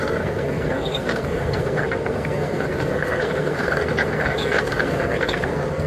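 Wooden automaton mechanism running, with irregular light clicks and knocks from its moving parts over a steady low hum. The sound cuts off suddenly near the end.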